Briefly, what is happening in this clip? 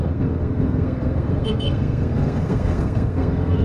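Vehicle horn sounding while riding.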